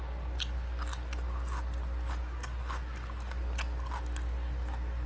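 Close-miked chewing of a burger: irregular wet mouth clicks and smacks, about two a second, over a steady low hum.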